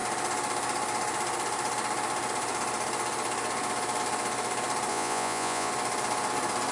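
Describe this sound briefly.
Home-movie film projector running steadily, its mechanism giving an unchanging mechanical whir with a few constant tones.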